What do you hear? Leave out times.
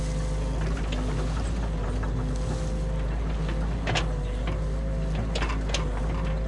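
New Holland Kobelco E 50.2 mini excavator's diesel engine running steadily under load, with a steady whine over the engine hum.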